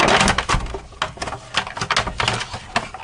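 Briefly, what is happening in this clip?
Clear plastic cover sheet being worked loose and pulled out from inside an opened inverter: a long run of sharp clicks and crackles.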